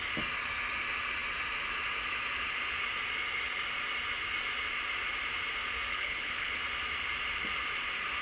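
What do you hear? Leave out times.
Handheld hot-air plastic welding gun blowing steadily: a constant hiss with a faint steady whine in it.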